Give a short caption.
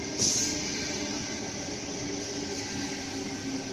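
Sydney Trains Tangara electric multiple unit pulling into the platform and slowing, wheels running on the rails under a hum of several steady tones that fade as it slows.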